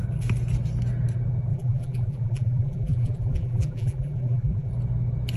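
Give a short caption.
Correction-tape dispenser rolled across a paper sticker.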